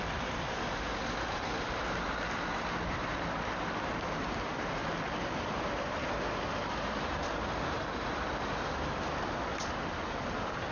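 Steady road traffic noise from cars passing on a town street.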